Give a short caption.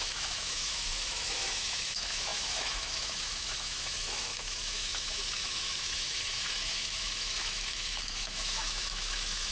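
Food frying in a pan: a steady sizzle with scattered small ticks and pops.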